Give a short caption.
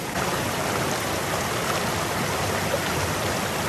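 Small mountain stream cascading over rocks, a steady rushing of water.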